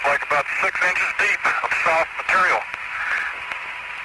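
Astronaut's voice over the Apollo lunar-surface radio link: thin, narrow-band speech through a steady static hiss, with the talk stopping about three seconds in and only the hiss remaining.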